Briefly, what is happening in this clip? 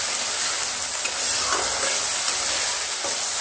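Onion, tomato, garlic and ginger masala paste sizzling in hot oil in a kadhai as it fries.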